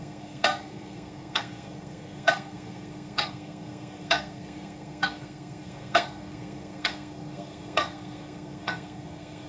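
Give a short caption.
Cylinder escapement ticking.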